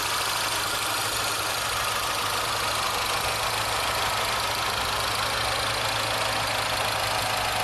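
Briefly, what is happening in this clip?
The Peugeot 207 GT's 1.6-litre 16-valve turbocharged four-cylinder petrol engine idling steadily.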